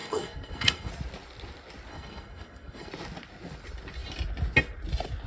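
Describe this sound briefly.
Steel rock bars knocking and scraping against stone as a crew levers a large rock into place.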